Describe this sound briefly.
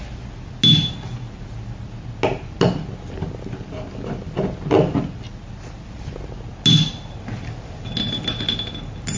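Small screwdriver backing out the screws of the Comset CM685 router's metal SIM card cover: scattered light clicks and ticks of the tool in the screw heads.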